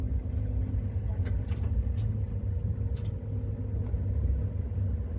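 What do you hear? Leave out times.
Open-roofed safari vehicle driving along a dirt track: a steady low engine and road rumble with an even hum, and scattered clicks and rattles from the body over the bumps.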